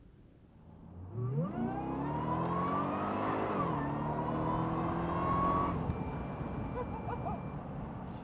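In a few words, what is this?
car engine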